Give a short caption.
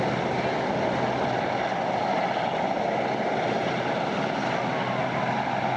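Westland Sea King search-and-rescue helicopter hovering: a loud, steady noise of its rotors and turbine engines, with a steady low hum.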